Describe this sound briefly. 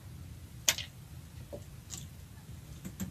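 Scattered small clicks and taps from hands working fishing tackle in a small boat.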